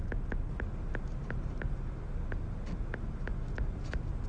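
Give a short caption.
A stylus tapping and clicking on a tablet's glass screen while handwriting words.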